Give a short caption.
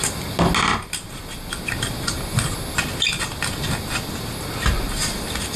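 Screwdriver backing wood screws out of a small wooden block, with scattered light clicks and ticks of the metal tool and the handled wood.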